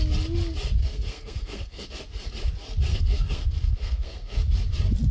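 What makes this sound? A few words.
scraping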